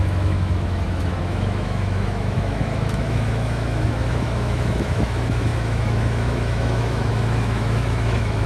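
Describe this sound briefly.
Side-by-side UTV's engine running steadily while driving along a dirt trail, a constant low drone with rattle and wind noise, heard from the open cab.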